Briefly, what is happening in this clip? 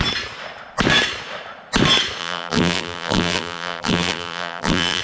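TNW Aero Survival Rifle, a 10mm semi-automatic pistol-caliber carbine, firing its first magazine.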